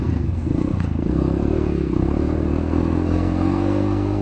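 Dirt bike engine running under the rider at a steady, moderate speed, its pitch dipping and then rising a little in the second half as the throttle changes.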